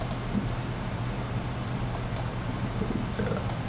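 A few faint clicks of a computer mouse, coming in pairs, over a steady low electrical hum.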